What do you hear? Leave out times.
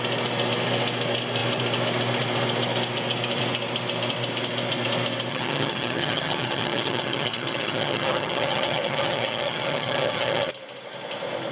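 Jet 12x36 metal lathe running on its DC motor drive: a steady mechanical running noise with several steady tones.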